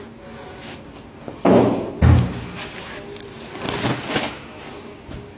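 Two heavy thumps about half a second apart, then a softer rustling scrape about two seconds later.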